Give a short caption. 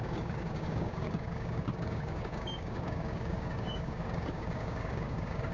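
Soviet T-100 crawler bulldozer's 10.8-litre diesel engine running steadily as the dozer drives down off a trailer ramp onto the ground.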